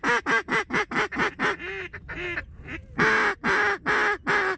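Mallard duck call blown by a hunter: a fast run of about eight short quacks, then two softer ones, then five long, loud quacks, each dropping in pitch. The hunter is calling to draw mallards in toward the decoys.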